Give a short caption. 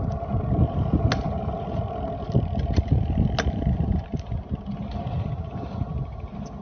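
Scooter wheels rolling over rough asphalt.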